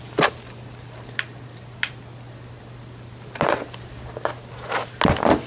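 Sparse small clicks and taps of hands handling a hair clip, ribbon bow and glue while pressing the bow in place, with two short clusters of louder knocks, the first a little before the midpoint and the second near the end.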